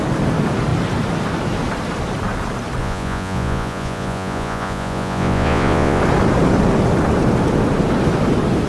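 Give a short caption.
Thunderstorm: steady heavy rain with low, rolling thunder rumbling on and off. A louder roll of thunder comes in sharply late on.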